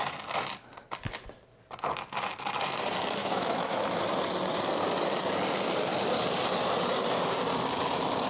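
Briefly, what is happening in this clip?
A quarter-inch notched trowel scraping thinset mortar across cement board: a few separate strokes.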